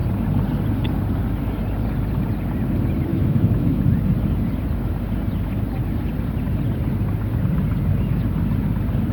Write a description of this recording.
Rio em Barca dAlva, Portugal. Mapa Sonoro do Rio Douro Douro, Barca dAlva Douro River Sound Map